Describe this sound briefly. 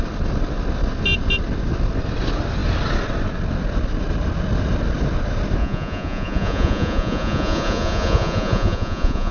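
KTM Duke motorcycle's single-cylinder engine running at road speed under heavy wind rumble on the camera microphone.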